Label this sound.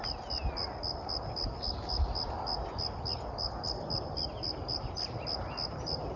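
cricket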